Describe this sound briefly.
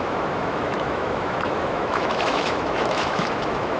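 Shallow river water running steadily.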